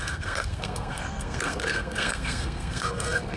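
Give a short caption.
A large knife cutting through a section of black carp, crunching in irregular sharp cracks as the blade breaks through the fish's thick, coin-sized scales and skin.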